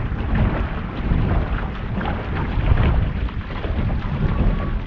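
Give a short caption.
Wind buffeting the microphone over water rushing and splashing along a C2 marathon canoe's hull as two paddlers take steady strokes.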